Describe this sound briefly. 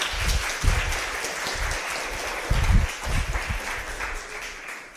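Audience applauding.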